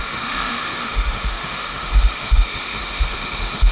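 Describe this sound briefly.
A Y6 coaxial hexacopter's six electric motors and propellers whirring.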